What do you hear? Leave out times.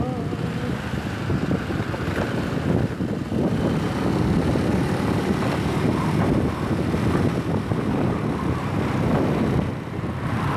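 Wind buffeting the phone's microphone over the running engine and road noise of a motor scooter being ridden along a road. The noise is loud and steady.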